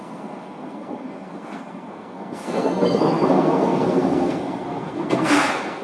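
Fukuoka City Subway 1000 series electric train heard from on board as it runs into the station. The running noise swells loudly about two and a half seconds in, with faint high squealing tones. A short, sharp hiss comes near the end.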